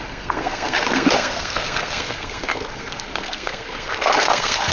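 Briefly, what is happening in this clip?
A hooked largemouth bass splashing at the surface as it is fought to the boat: two splashes.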